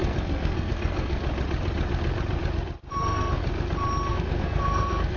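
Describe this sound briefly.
Heavy vehicle engine running steadily.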